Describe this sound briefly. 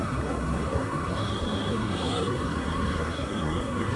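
CNC router spindle running steadily as its bit carves a relief into a wooden panel, with a constant machine whine and hum. Voices chatter in the background.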